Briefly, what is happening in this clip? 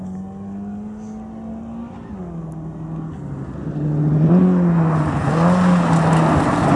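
Rally cars driven flat out on a gravel stage. The engine note climbs and falls and steps with gear changes, over the noise of tyres on gravel.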